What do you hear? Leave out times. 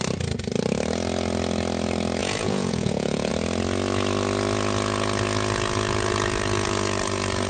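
Single-cylinder engine of an MZ 660 Baghira running through a custom gatling-gun-style silencer.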